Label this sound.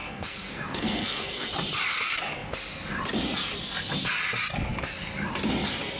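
paper plate machine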